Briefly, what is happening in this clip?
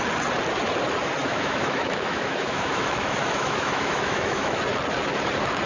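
Steady wind rush over the microphone on a moving motorcycle.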